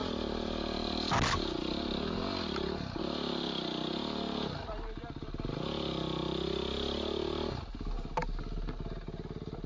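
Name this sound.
motorcycle engine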